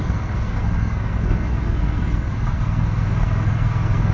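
A 2018 Triumph Bonneville T120's 1200 cc parallel-twin engine and exhaust running steadily while the motorcycle cruises along the road: a steady low engine note over road and wind noise.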